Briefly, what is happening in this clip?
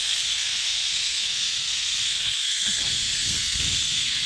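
Zip line trolley pulleys running fast along the steel cable.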